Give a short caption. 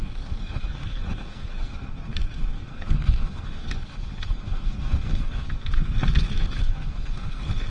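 Mountain bike riding fast down a dirt forest trail: tyres rumbling over the ground, the bike rattling and thudding over bumps, with wind noise on the microphone.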